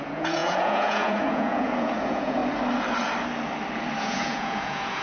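A sports car engine running and revving as the car pulls away slowly. A sharp rev comes about half a second in, then the engine runs on with its pitch rising and falling gently.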